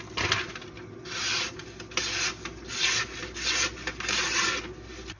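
A knife blade being stropped on a leather strop loaded with diamond compound: a series of short, hissing rubbing strokes, about one a second, that stop near the end.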